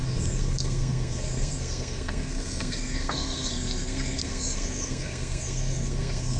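Small birds chirping and twittering in quick, overlapping calls, over the steady low hum of a car engine running slowly.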